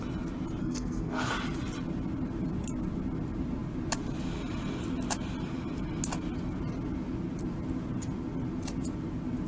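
Small sharp clicks and ticks, scattered and irregular, of thin LED wire leads being handled and bent by fingers, over a steady low hum.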